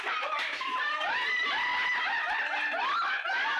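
Several girls laughing and shrieking together, loud, high-pitched and overlapping without a break.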